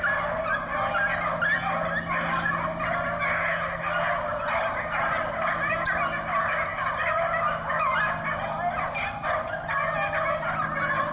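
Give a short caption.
A pack of beagles baying on a rabbit's trail, many hound voices overlapping without a break.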